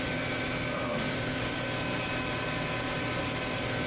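Steady background hum and hiss of the recording's room tone, with a few faint steady tones running through it and a faint brief sound about a second in.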